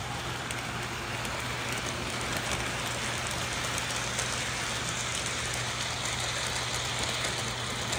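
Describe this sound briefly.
Three-rail model trains running around the track.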